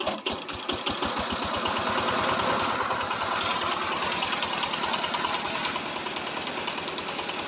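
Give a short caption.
Small single-cylinder diesel engine starting.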